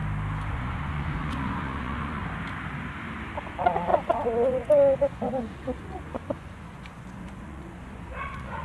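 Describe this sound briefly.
Young Light Brahma roosters clucking in short bursts.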